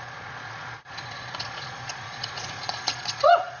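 A small home cotton candy maker running: its motor gives a steady low hum, with faint light ticks over it.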